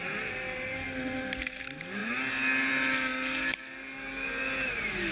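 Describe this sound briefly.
A Blade Striker 600 race snowmobile's engine at full race pace, its revs rising and falling again and again as the throttle is worked through the course, over a steady rush of wind and track noise.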